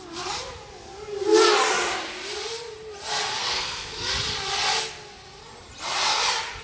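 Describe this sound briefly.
X-Class FPV racing quadcopter on 12S power with Xnova 350Kv motors, buzzing in flight, its pitch rising and falling constantly with throttle.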